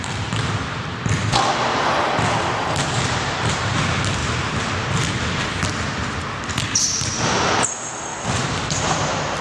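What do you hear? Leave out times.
A basketball bouncing and dribbling on a hardwood gym floor, with repeated short high-pitched sneaker squeaks, echoing in the gym.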